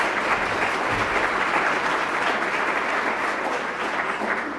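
Audience applauding: a steady patter of many hands clapping that eases off near the end.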